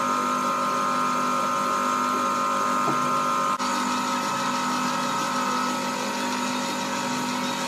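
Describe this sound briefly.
Metal lathe running with no cut being taken: a steady motor and gear whine over a low hum.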